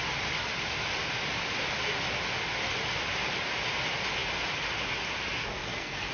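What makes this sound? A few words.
hiss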